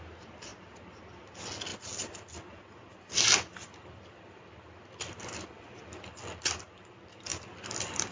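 Knife cutting and peeling a red onion: short, scattered crackles and scrapes of the blade and the papery skin, the loudest a little over three seconds in.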